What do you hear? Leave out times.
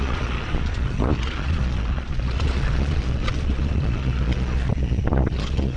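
Heavy wind rumble on the microphone and trail noise from a mountain bike going fast down a dirt downhill trail. Several sharp knocks from the bike over bumps, four or so spread through the run.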